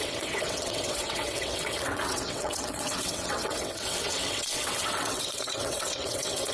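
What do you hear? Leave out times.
Water running steadily from a tap.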